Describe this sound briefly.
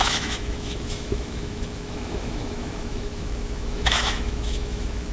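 Cinnamon sugar sprinkled by hand over biscuit dough in a metal Bundt pan.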